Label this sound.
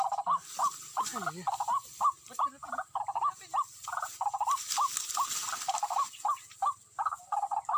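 waterhen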